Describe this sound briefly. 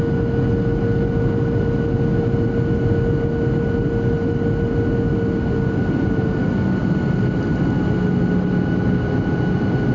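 Cabin noise of a Boeing 737-700 landing: a steady roar of engines and airflow.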